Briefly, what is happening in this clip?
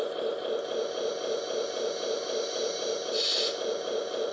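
Hydraulic pump of an RC model truck crane running steadily with an even pulsing drone and a faint high whine as the boom is raised.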